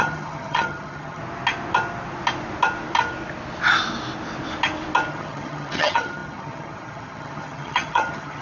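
Sharp clicks, about fifteen and often in quick pairs, some with a brief ringing tone, from the headlight switch and relays being switched on and off to test the newly rewired low and high beams on a 2002 Mitsubishi Lancer.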